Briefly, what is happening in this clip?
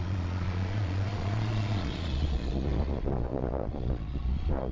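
International single-axle dump truck's diesel engine driving past, its pitch climbing in steps as it pulls away through the gears.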